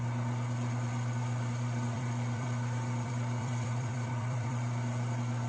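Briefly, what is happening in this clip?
Small benchtop metal lathe running with its spindle turning, a steady, loud motor hum with a strong low tone, while it takes a light skim cut on round stock.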